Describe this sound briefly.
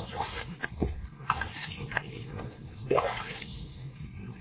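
Kayak paddling.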